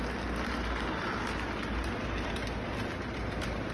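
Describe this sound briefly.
Electric model train rolling on its track: a steady rumble with many faint, scattered clicks.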